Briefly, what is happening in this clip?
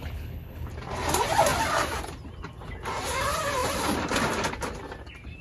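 Clear plastic sheeting of a garden hoop house rustling and crinkling in several bursts as it is handled and opened up, with a dove cooing in the background.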